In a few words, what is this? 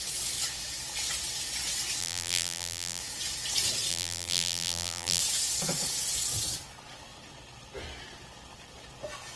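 water tap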